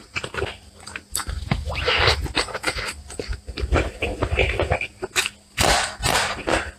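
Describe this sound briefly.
A person chewing a mouthful of rice and chicken eaten by hand.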